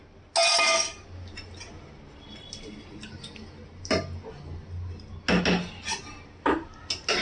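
Aluminium cookware clattering: a loud metal clank about half a second in. Then quieter knocks and scraping as a wooden dal masher and a steel spoon work thick mashed dal in an aluminium pot, with the scraping busier near the end.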